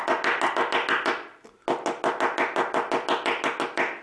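Brass hair stacker tapped down repeatedly, in two runs of quick taps about six a second with a short break a little under halfway, each tap ringing briefly. The deer hair inside is being stacked to even its tips.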